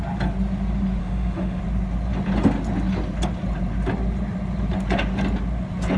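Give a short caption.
Hitachi UH081 hydraulic excavator's diesel engine running steadily as it loads soft sand into a tipper truck, with frequent sharp clanks and knocks over the drone.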